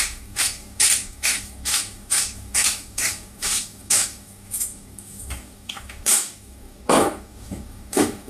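Hand-twisted pepper grinder milling peppercorns, a crisp crunch with each twist at about two and a half a second, followed by a few louder sharp knocks in the second half.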